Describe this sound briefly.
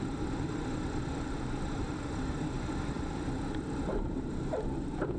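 Steady drone of a small single-engine propeller plane in low flight, heard from the aircraft itself: engine and propeller noise mixed with rushing airflow.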